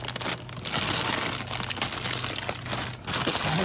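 Plastic frozen-food bag crinkling and rustling as it is pulled out of its cardboard case, over a low steady hum.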